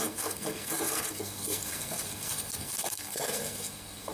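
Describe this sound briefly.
Pliers working a cotter pin out of a cap on a car's pedal assembly: irregular metallic clicks, taps and scraping of tool on metal, with short pauses between them.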